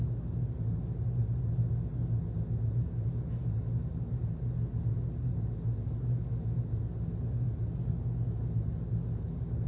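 Steady low hum and rumble, even throughout, with a few faint light ticks over it.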